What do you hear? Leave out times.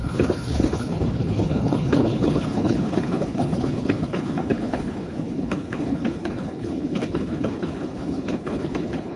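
An MBTA Blue Line electric subway train passing close by on surface track.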